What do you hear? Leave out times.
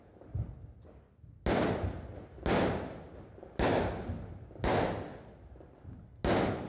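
Aerial fireworks bursting overhead: seven sharp bangs at uneven intervals, each fading out in a crackling, echoing tail.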